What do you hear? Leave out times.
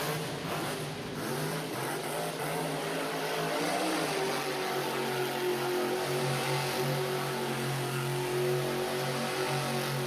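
Monster truck's supercharged V8 engine running loud and revving, its pitch wavering up and down.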